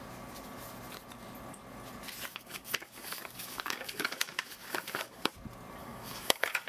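Folded paper instruction leaflet being unfolded: crisp, irregular crackling and rustling of paper that starts about two seconds in and stops just before the end, over a faint steady hum.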